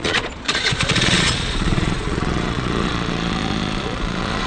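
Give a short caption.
A motor scooter's small engine.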